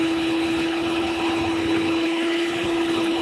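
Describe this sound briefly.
Electric hand mixer running at a steady pitch, its beaters churning egg-and-sugar cake batter.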